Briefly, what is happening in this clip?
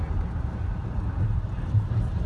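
Road noise inside a moving car's cabin: a steady low rumble of tyres and engine at highway speed.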